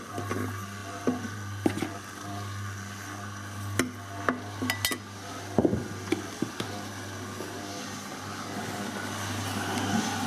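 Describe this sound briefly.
Electric boilie dough mixer running: the motor hums steadily while its six-finger shaft churns sticky dough in a stainless steel pot.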